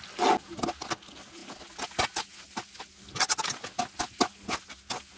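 Metal tongs clicking and scraping against a metal pan while tossing spaghetti, in irregular light clacks that come in quick clusters.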